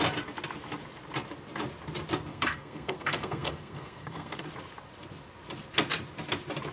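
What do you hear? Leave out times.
Hand screwdriver driving screws into the sheet-steel back panel of a CD player: irregular small clicks, ticks and short scrapes of the blade and screw turning.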